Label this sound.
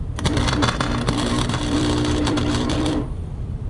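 arc welder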